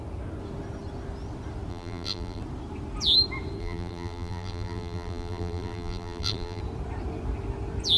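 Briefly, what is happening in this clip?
Male red-winged blackbird calling.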